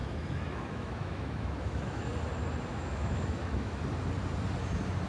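Steady low rumble of outdoor urban background noise, with no distinct events.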